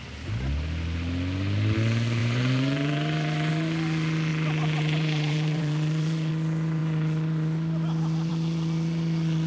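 Diesel pickup truck engine revving up over about three seconds, then held steady at high revs under full load while pulling against another truck on a tow strap.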